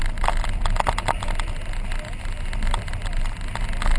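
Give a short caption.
Car driving on a rough dirt road, heard from inside the cabin: a steady low rumble of tyres and engine, with frequent irregular knocks and rattles as it runs over bumps and stones.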